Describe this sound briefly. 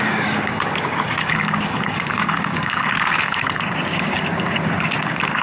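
Two white domestic ducks dabbling their bills in a half watermelon, a dense run of rapid wet clicks and smacks as they gobble the flesh.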